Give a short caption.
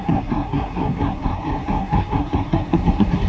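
Volkswagen Passat petrol engine idling just after a cold start at −17 °C, with a steady whine over a dense, slightly uneven pulsing.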